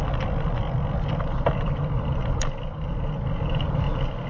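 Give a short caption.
Steady wind buffeting on the microphone of a camera riding along a street, with road rumble and a few sharp clicks.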